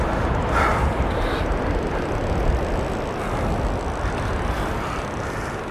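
Strong wind blowing across a clip-on microphone: a steady low rumbling buffet.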